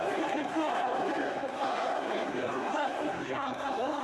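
Fight crowd in an arena shouting and yelling, many voices overlapping in a steady din, with single shouts rising out of it.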